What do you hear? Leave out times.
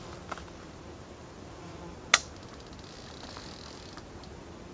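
Steady hiss of a flowing river with an insect buzzing faintly at times, broken by a few sharp clicks.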